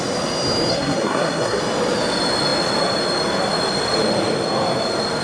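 High, steady whine of a radio-controlled scale crawler's electric motor and gearbox as the truck climbs a dirt slope. The pitch steps up about one and a half seconds in and then holds, over a steady background din.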